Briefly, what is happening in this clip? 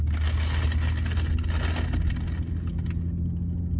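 Car running at low speed, heard from inside the cabin as a steady low hum.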